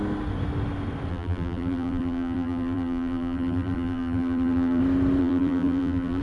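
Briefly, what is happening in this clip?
Triumph Tiger 800 XCx's three-cylinder engine running under way on a motorcycle ride, with wind rushing past.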